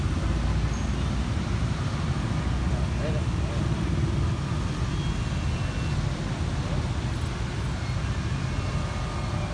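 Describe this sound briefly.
Steady low rumble of street traffic and motorbike engines, with faint voices now and then.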